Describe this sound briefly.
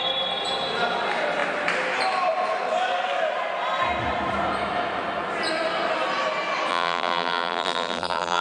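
Basketball game sound in a large hall: the ball bounced on the hardwood court in a run of dribbles early on, under voices of players and bench calling out throughout, with scattered knocks of play on the court.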